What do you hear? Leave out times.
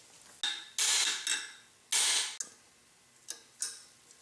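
Metal-on-metal knocks as the sleeve is knocked against the cast-iron cross-shaft housing, so the pointed drill rod inside marks where to drill the clearance holes. There are four strikes in quick succession.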